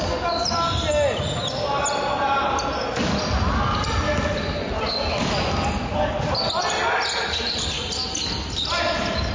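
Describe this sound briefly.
Basketball being played in a large indoor sports hall: voices of players and onlookers calling out throughout, with the ball bouncing on the wooden court floor.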